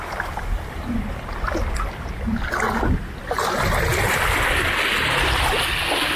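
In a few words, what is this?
waves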